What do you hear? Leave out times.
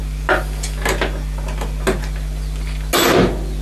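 Scattered small clicks and knocks of plastic and metal parts being handled while a thermostat and potentiometer are fitted into a gas boiler's control panel.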